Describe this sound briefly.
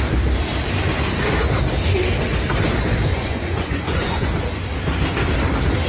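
Freight train of covered hopper cars rolling past on steel rails: a steady heavy rumble with the clack of wheels over rail joints.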